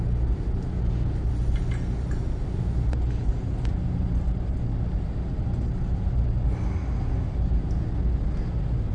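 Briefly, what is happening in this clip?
Steady low hum and rumble of machinery.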